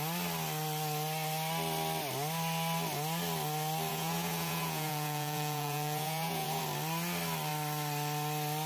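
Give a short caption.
Stihl MS 382 two-stroke chainsaw running at high speed after a no-start fault was fixed.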